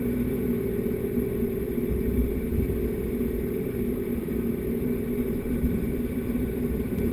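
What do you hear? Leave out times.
Four-wheel-drive vehicle driving along beach sand.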